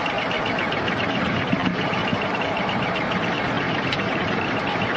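Airliner cockpit voice recording: a loud, steady rush of cockpit noise, with the aircraft's warning alarm sounding as a high tone that repeats rapidly.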